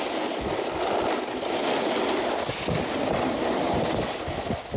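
Wind buffeting a phone's microphone over the scrape and chatter of snowboards riding fast over packed snow, with many small bumps and knocks from about half a second in.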